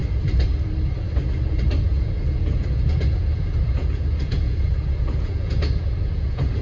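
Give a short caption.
Passenger train running, heard from inside a carriage.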